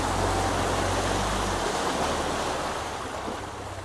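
A four-wheel-drive vehicle driving through deep mud and water: a steady rush of splashing mud and water over a low engine hum, easing off slightly toward the end.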